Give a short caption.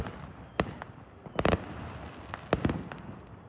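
Aerial consumer fireworks bursting overhead.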